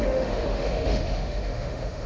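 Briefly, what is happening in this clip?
Heavy truck colliding with a box truck, heard from inside the cab.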